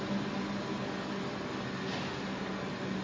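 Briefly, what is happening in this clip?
PET stretch blow molding machine running, its preform chain conveyor carrying preforms through the infrared heating oven: a steady mechanical drone with a low hum, broken by a few sharp clicks.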